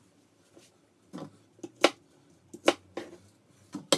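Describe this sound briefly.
Kitchen knife cutting apples on a cutting board: sharp, irregular knocks of the blade striking the board, coming in clusters.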